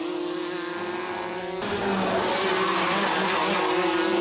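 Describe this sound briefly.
Several two-stroke racing kart engines revving high, their pitch rising and falling as they brake and accelerate through corners and pass.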